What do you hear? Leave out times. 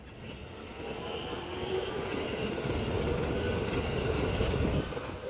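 A JR West electric commuter train pulling into the platform and slowing, its wheels and brakes squealing.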